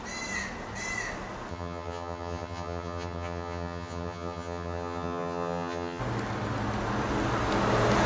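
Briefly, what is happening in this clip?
Crow cawing.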